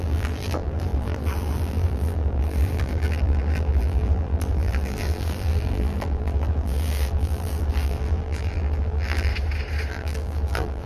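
Pages of a softcover photobook being turned by hand: paper rustling and sliding in short swishes, with a couple of sharp paper flicks near the end, over a steady low hum.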